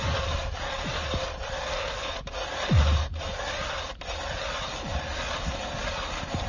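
Hand ice auger being turned through lake ice, its blades scraping and rasping steadily as they cut; the sound stops abruptly near the end.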